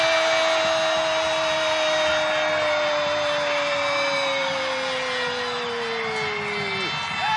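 A Brazilian football narrator's long drawn-out goal cry, the "gooool" held as one unbroken call for about nine seconds. Its pitch sinks slowly and it breaks off shortly before the end.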